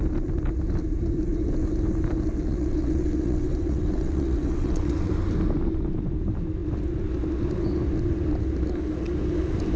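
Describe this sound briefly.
Sport bike engine running at a steady cruising speed: one constant drone over a heavy rumble, with rushing noise above it.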